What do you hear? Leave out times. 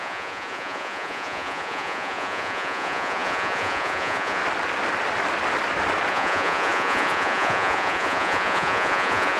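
Theatre audience applauding.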